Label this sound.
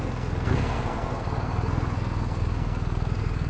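motorcycle engine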